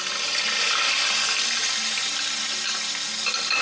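Puréed tomato hitting hot oil and cumin seeds in a kadai, sizzling and spitting as soon as it goes in, with a few sharp clicks near the end.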